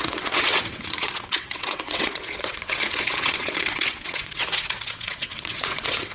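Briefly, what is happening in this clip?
Thin plastic accessory bags crinkling as cables and parts are unwrapped, in two long stretches. Between them come a few sharp plastic clicks.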